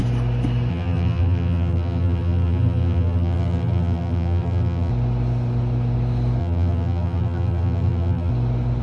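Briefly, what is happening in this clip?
Microwave oven running with a steady electrical hum while it boils a bowl of water.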